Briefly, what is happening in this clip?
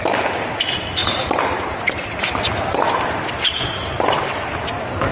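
Tennis rally on an indoor hard court: the ball is hit by rackets and bounces in repeated sharp pops, while shoes give several short, high squeaks on the court surface.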